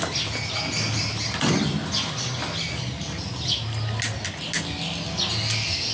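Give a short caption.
Hammer blows on a punch held against a red-hot steel sword blank on a steel anvil: a few scattered strikes.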